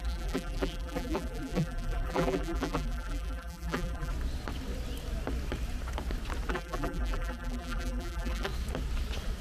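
Rain: large drops tapping irregularly close by, a few a second, over a steady low rumble.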